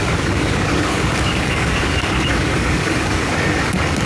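Steady outdoor background noise, a low rumble with hiss, with a couple of small clicks about four seconds in.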